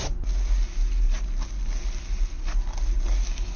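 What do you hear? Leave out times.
Fluffy slime squeezed, pulled apart and stretched by hand, a continuous high hiss of tiny crackles and pops as it tears and folds.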